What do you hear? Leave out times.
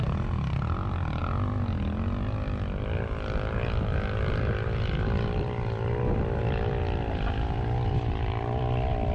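A dirt bike engine revving hard up a steep sand hill climb, its pitch rising and falling continuously as the rider works the throttle in the loose sand. Underneath it is the low, steady idle of a nearby two-stroke dirt bike.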